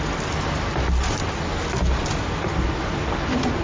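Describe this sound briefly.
Scattered footsteps on hard ground with light knocks and clinks from people moving about, over a low steady rumble.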